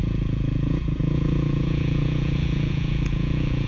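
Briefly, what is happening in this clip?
Beta 500 dual-sport motorcycle's single-cylinder four-stroke engine running through an FMF 4.1 muffler while riding.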